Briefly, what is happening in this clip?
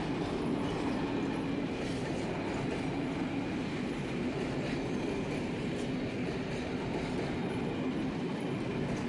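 Freight train of container-laden flat wagons rolling past close by, a steady rumble of wheels on the rails.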